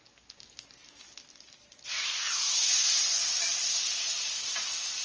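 Marinated sirloin steak laid onto a hot, smoking flat-top griddle: faint crackles at first, then about two seconds in a loud sizzle starts suddenly and keeps going steadily as the meat sears.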